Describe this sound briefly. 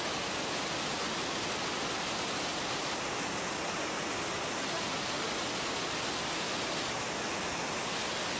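Cascade waterfall rushing over stepped rock slabs: a steady, even rush of white water that does not change.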